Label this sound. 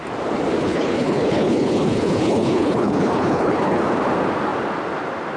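ocean surf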